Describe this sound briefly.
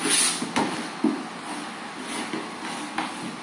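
Plastic strapping bands around cardboard boxes being cut with a knife and pulled off, the boxes handled on a wooden floor: a run of sharp snaps and knocks.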